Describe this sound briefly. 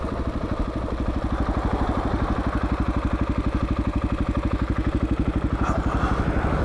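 2022 Husqvarna FE501s single-cylinder four-stroke dirt bike engine running under way, with an even, fast pulsing exhaust note.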